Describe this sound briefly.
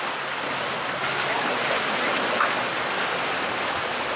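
Wind buffeting the microphone over rushing, choppy water.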